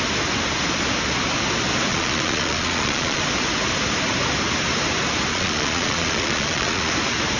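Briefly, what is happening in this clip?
Waterfall pouring into a rocky creek: a steady, even rush of water with no pauses or changes.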